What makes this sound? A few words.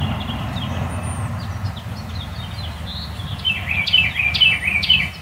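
songbird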